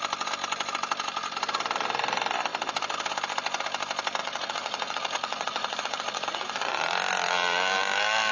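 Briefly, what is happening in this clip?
Small two-stroke petrol engine of a model boat, fitted with a chrome tuned exhaust pipe, running steadily.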